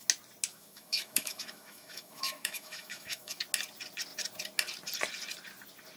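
Plastic spoon stirring yogurt into coarsely ground spices in a plastic bowl: faint, irregular soft clicks and scrapes.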